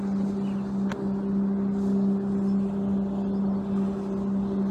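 Motorboat engine running as a steady, even drone.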